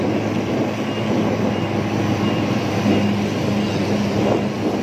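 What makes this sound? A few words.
car engine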